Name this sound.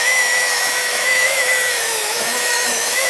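chainsaw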